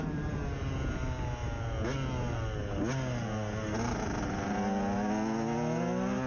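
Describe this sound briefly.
KTM 125 EXC two-stroke enduro engine ridden hard, heard from the rider's seat: the revs climb and fall back again and again as it accelerates and shifts.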